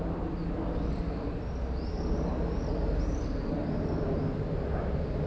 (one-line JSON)
{"date": "2011-07-05 10:55:00", "description": "Montluel, Impasse du Moulin, the bells from Notre-Dame-des-Marais", "latitude": "45.85", "longitude": "5.06", "altitude": "206", "timezone": "Europe/Paris"}